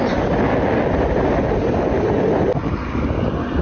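Wind rushing over the microphone and road noise from a moving vehicle, dropping a little in level about three quarters of the way through.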